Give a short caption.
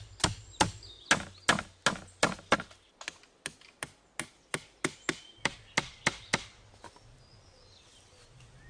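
A folding pruning saw cutting through a green branch.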